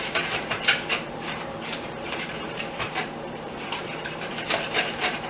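Small whisk tapping and clicking irregularly against the side of a mixing bowl while beaten eggs are whisked. Melted butter is being drizzled in to temper the eggs, with a faint steady hum underneath.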